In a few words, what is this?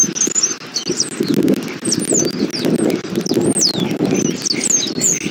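songbird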